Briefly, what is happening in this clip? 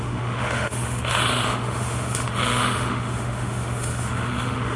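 Handheld percussion massage gun running with a steady low buzzing hum while it is pressed against the leg.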